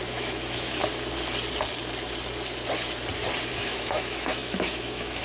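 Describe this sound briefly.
Seasoned chicken thigh pieces and rice cakes sizzling and frying in a pan, stirred with a spatula. A steady sizzle runs under frequent sharp knocks and scrapes of the spatula against the pan.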